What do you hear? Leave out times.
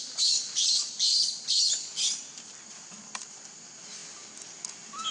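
Wild animal calls over a steady high insect drone.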